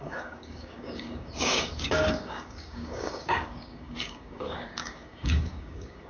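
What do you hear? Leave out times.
Sniffling and sneezing from people eating spicy egg curry and rice.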